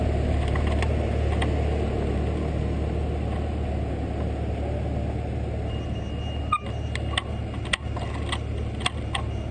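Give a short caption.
City street traffic.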